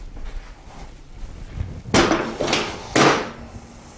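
Two clunks as the Suzuki TS250 engine is set down on the metal work stand: one about two seconds in, then a louder, sharper one a second later.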